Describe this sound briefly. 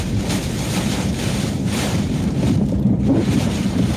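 Hurricane-force wind and driving rain buffeting a car, heard from inside the cabin: a loud, continuous rush that surges unevenly with the gusts.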